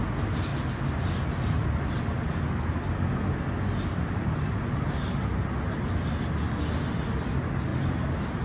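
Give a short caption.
Many short bird chirps scattered over a steady background hiss.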